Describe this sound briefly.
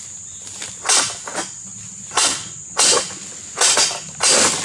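Sharp clacks and knocks from an egrek sentak, a jerk-action pole sickle, striking against the oil palm's frond bases as it is worked up into the crown.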